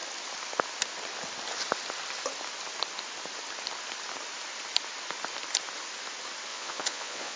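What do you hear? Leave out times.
Steady rain hiss with irregular sharp ticks of single drops striking nearby, most of them in the first two-thirds.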